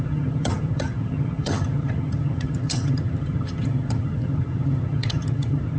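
Lock pick and tension wrench clicking against the pins of a Lockwood Twin pin-tumbler lock: a few scattered sharp clicks, the loudest about one and a half seconds in, over a steady low hum.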